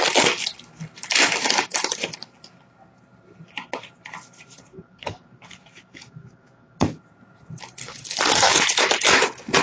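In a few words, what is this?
card pack wrapper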